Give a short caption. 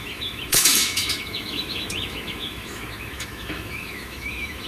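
Sig Sauer MCX Virtus .22 PCP air rifle firing five single shots, each a sharp crack.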